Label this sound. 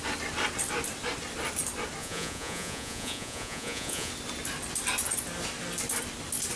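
dog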